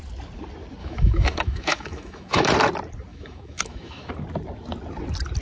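Water splashing and sloshing in a plastic tub as a hand dunks small die-cast toy cars and lifts them out, with one loud splash about two and a half seconds in and a sharp click about a second later.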